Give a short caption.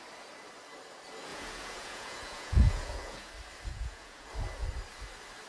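Vorwerk Kobold vacuum cleaner with its EB370 electric brush head running: a steady rushing noise with a thin high tone, broken by clusters of brief low bumps.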